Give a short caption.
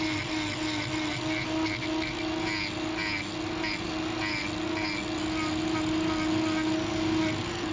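Angle grinder running against a cow's hoof horn.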